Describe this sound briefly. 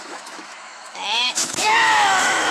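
A child yelling.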